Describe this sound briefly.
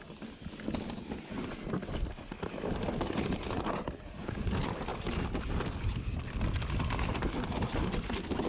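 Mountain bike descending rocky, rooty dirt singletrack: tyres rumbling and crunching over the ground, with constant clattering and rattling from the bike as it hits rocks and roots. Wind buffets the camera's microphone throughout.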